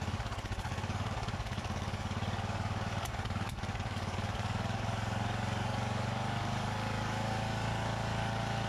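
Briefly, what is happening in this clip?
Craftsman 20 hp lawn tractor engine running at a steady speed.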